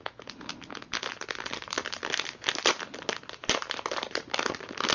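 Thin clear plastic bag crinkling and rustling as hands work a compression sleeve out of it: a dense, irregular run of crackles.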